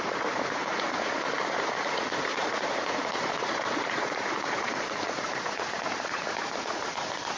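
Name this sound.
swan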